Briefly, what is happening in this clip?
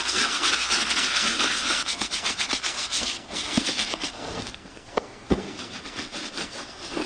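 Stiff brush scrubbing a leather work boot in a foamy lather of cleaner.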